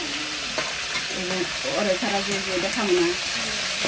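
Food sizzling steadily in hot oil in a metal karahi, with a metal spatula scraping and clicking against the pan as it is stirred.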